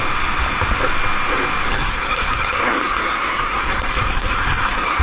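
Light, irregular clicks of a computer mouse and keyboard, coming in small clusters over a faint steady background hiss.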